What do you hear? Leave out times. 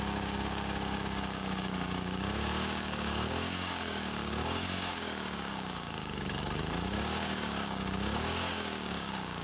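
Petrol generator's single-cylinder engine running.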